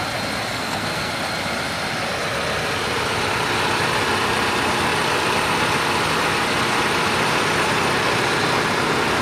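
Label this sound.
car engine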